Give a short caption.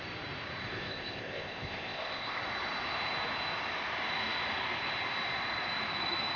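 Boeing 747-400F freighter's jet engines running at low power as it taxis after landing.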